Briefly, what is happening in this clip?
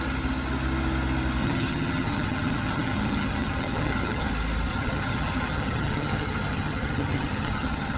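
Heavy diesel engine of earthmoving equipment running continuously, its pitch rising and falling as it works under varying load.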